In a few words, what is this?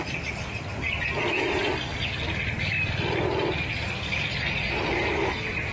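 balloon inflation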